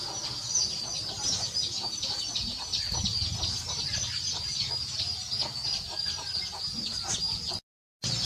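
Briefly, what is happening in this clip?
Chickens clucking over a steady high-pitched chirring.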